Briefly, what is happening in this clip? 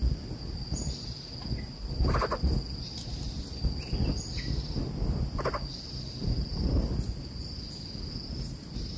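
Greater coucal chick giving loud, harsh hissing begging calls as the adult arrives at the nest with food.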